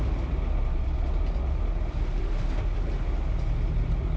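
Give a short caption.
Sportfishing boat's engine running steadily at low speed, a continuous low rumble.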